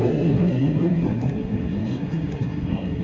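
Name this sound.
train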